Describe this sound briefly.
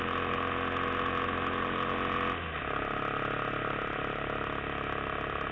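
Yamaha XT250's single-cylinder four-stroke engine running under way.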